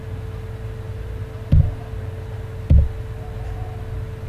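Three sharp clicks, each with a dull knock to it, a little over a second apart, over a faint steady hum.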